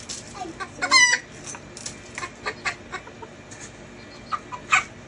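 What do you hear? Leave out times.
Miniature kikiriki bantam chickens clucking in their cages.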